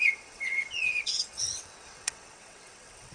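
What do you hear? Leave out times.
Birds calling.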